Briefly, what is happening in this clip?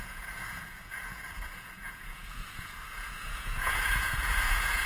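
Skis sliding and scraping over groomed piste snow during a downhill run, with wind rumbling on the microphone.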